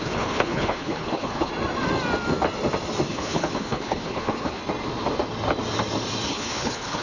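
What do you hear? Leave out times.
JNR C58-class steam locomotive C58 363 approaching with its train.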